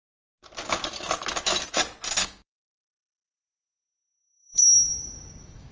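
Typewriter keys clacking in a quick run for about two seconds, then, a couple of seconds later, a single bright bell ding that rings out and fades.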